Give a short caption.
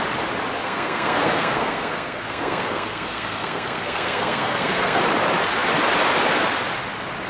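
Small waves washing up a sandy beach and sliding back.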